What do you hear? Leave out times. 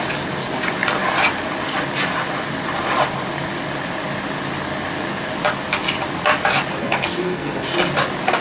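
Thin metal craft chain clinking softly as it is handled and laid along a canvas, in a few scattered light clicks.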